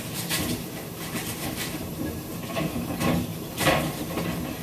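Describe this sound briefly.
Scattered knocks and clunks of kitchen things being handled.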